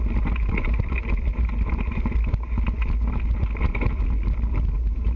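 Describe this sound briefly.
Mountain bike riding over a dirt singletrack: a steady low rumble of tyre and wind noise with frequent small rattles and knocks as the bike runs over bumps.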